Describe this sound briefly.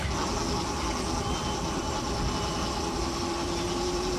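A long BNSF freight train rolls past, its boxcars and lumber-loaded flatcars rumbling and clattering over the rails.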